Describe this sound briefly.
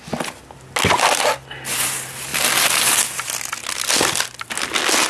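Plastic grocery bag and snack packets crinkling and rustling in irregular bursts as they are handled and packed into a suitcase, with a few sharp knocks in between.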